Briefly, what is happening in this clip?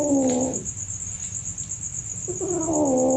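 Domestic cats caterwauling during mating: a series of drawn-out, wavering yowls with pauses between them.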